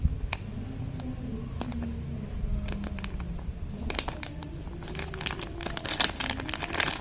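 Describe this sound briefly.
Thin clear plastic packet crinkling and crackling in the hands as it is cut open and pulled apart, a long run of sharp irregular crackles.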